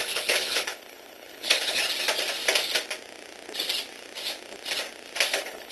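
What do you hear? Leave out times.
Lego Technic walking robot dog driven by a small Tomy Aero Spider toy motor: clattering of its plastic gears and legs on the tabletop in bursts that start and stop again and again.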